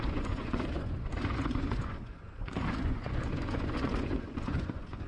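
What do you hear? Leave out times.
Mountain bike descending a dirt forest trail: tyres rolling and crunching over dirt, leaves and rocks, with rapid knocks and rattles from the bike over bumps and a constant low wind rumble on the camera's microphone.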